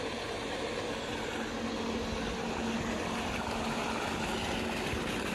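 A 7.5 hp electric water-pump motor running with a steady hum, and water gushing from the outlet pipe and splashing into a channel; the splashing gets louder from about halfway through.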